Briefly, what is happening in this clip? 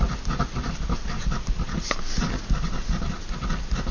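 A pen writing by hand on a small card: the nib scratching through short uneven strokes as letters are written, with a few faint clicks.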